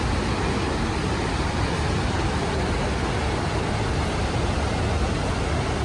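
Steady rumble and hiss of a moving vehicle, even throughout, with no distinct knocks or changes.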